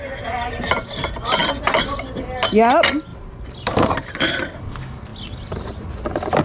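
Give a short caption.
Scattered knocks, clicks and light clinks of goods being handled and moved about.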